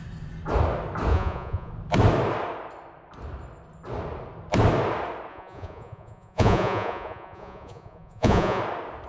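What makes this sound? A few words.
pistol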